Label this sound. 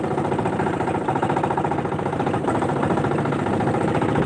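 boat engine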